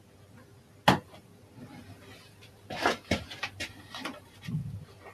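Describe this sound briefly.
Hairdressing scissors cutting sections of a mannequin head's hair.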